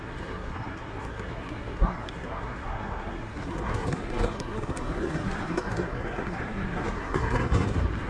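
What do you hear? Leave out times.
Riding noise from an Ecoxtrem Bison 800W electric scooter: a steady rumble of wind and tyres on paving.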